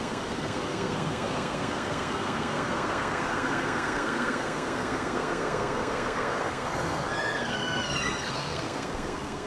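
Steady rushing of running water from a nearby waterfall, with a few short, high, falling chirps about seven and a half seconds in.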